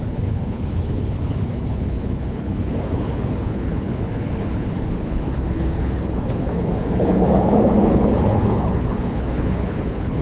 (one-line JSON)
{"title": "Muhlenberg College Hillel, West Chew Street, Allentown, PA, USA - Victors Lament", "date": "2014-12-09 14:22:00", "description": "Recording near Victors Lament provides a direct auditory view of the Muhlenberg bell toll and allows the listener to hear Chew Street and those who are walking on Academic row. We can also hear the sway of leaves in the wind.", "latitude": "40.60", "longitude": "-75.51", "altitude": "120", "timezone": "America/New_York"}